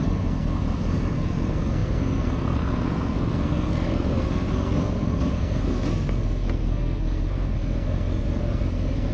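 Honda CBR929RR's inline-four engine idling steadily with the bike standing still, heard close up from a camera mounted on the tank.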